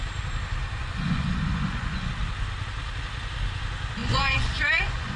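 Sport motorcycles idling at a standstill: a steady low engine rumble. A voice cuts in briefly near the end.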